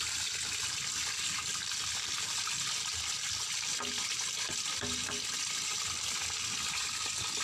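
Pumped water gushing steadily into a tarpaulin-lined pond, a constant hissing rush, with a few light knocks about halfway through as the plastic drain pipe is plugged.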